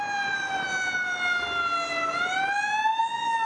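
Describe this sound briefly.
Fire truck siren wailing.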